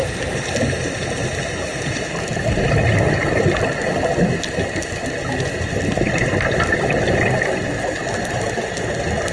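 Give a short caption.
Scuba diver breathing through a regulator underwater.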